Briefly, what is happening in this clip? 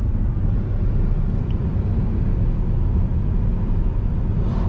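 A car driving along, with steady low road and engine rumble.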